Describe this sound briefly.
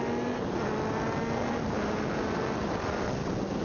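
Sport motorcycle engine accelerating through the gears with clutchless upshifts.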